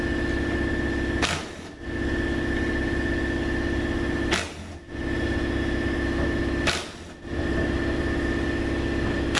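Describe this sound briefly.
A small electric motor, likely a power tool backing out the transmission pump bolts, runs with a steady hum.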